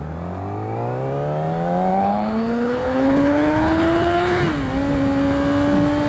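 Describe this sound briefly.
Yamaha R6 inline-four sport bike with an Akrapovic exhaust accelerating hard.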